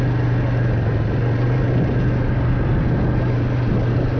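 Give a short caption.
A motor vehicle's engine running steadily at an even pitch.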